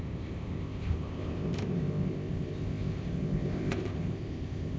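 A steady low engine rumble that swells toward the middle and eases off, with a couple of faint clicks from pieces of crushed red brick being pressed into a plastic tub by hand.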